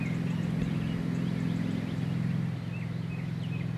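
A golf club striking the ball on a short chip shot: one sharp click just after the start. Faint bird chirps sound over a steady low hum.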